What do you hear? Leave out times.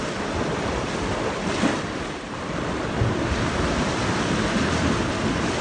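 Sea waves washing against rocks at the shoreline, with wind buffeting the microphone.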